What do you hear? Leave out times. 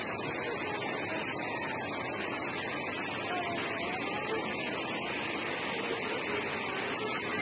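Steady rush of water, even and unbroken, with faint voices behind it.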